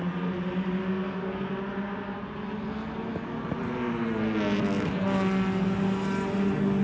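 Several race car engines running on the track. Their pitch sags in the first half, then climbs as they accelerate, and the sound grows louder toward the end.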